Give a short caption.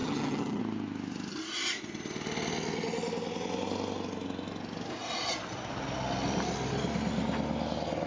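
Scania R500 V8 diesel with straight-through loud exhaust pipes, pulling a loaded trailer and accelerating, its pitch rising in each gear with brief breaks at about three gear changes. After the last change it settles into a steady pull and fades as it drives away.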